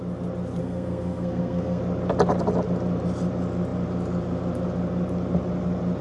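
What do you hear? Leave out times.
Steady electric hum of reef-aquarium pump equipment, a low drone holding a few fixed tones, slowly getting louder.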